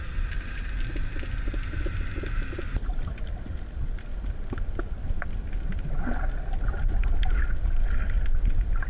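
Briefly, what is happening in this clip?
Underwater ambience: a steady, muffled low rumble of water with scattered small clicks and crackles.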